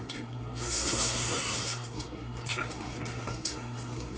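A person slurping spaghetti noodles for about a second, then wet chewing sounds with small clicks, over a low steady electrical hum.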